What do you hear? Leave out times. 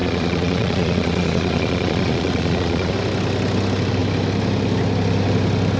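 A heavy engine running steadily, a deep even hum with no change in speed.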